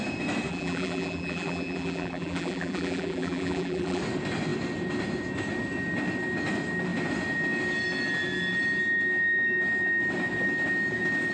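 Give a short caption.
Herzog ballast hopper cars rolling past on the rails: a steady, loud rumble of wheels on track.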